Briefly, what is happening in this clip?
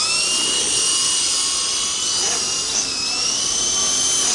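Double Horse 9116 RC helicopter flying.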